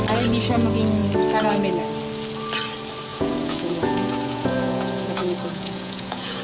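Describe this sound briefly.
Sliced red onions sizzling in a steel wok while a slotted metal spatula stirs them, scraping and clicking against the pan.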